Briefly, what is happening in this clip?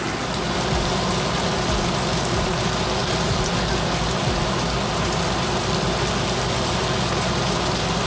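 Shrimp and spaghetti sizzling in oil in a skillet.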